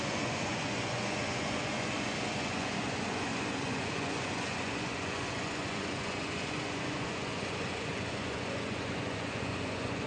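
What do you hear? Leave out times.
Industrial peanut deep-frying line running: electric drive motors and conveyor machinery making a loud, steady mechanical hum with a few constant tones.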